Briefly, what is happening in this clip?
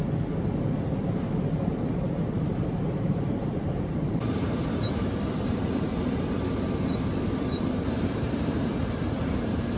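Steady cabin noise of a Boeing 777-200ER in flight, heard from an economy seat: a deep, even rush of air and engine noise.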